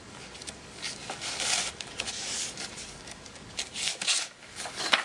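Soft rustling of paper about a second in, then a few light clicks and crinkles near the end as a picture book's page is handled and turned.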